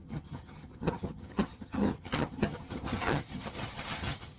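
Cardboard parcel wrapped in packing tape being torn open and handled: a quick, irregular run of scraping, tearing and crinkling rustles.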